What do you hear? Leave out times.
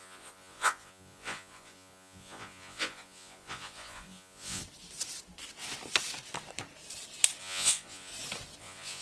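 Sharp plastic clicks and knocks as the toy excavator is handled.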